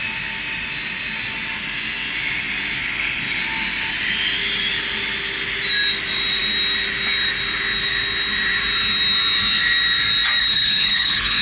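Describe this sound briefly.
V-Hold MJ163C straight-line rip saw running with a steady high whine.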